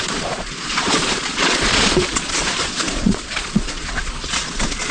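Footsteps crunching and rustling through dry leaf litter and twigs, with irregular light snaps and a louder rustle about two seconds in.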